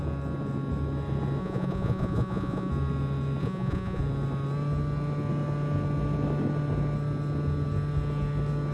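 Electric motor and pusher propeller of a HobbyKing Bix3 foam RC plane in flight, picked up close by an onboard camera. A steady whine drops in pitch right at the start and steps up slightly about four and a half seconds in. Wind rumbles on the microphone underneath.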